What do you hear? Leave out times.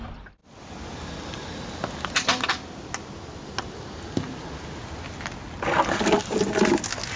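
Objects being crushed under a slowly rolling car tyre: a string of loud cracking, crunching and crumpling bursts as plastic and thin galvanized steel give way, with metallic clinks.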